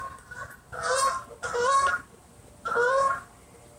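A flock of geese honking as they fly over: a faint honk near the start, then three honks about a second apart.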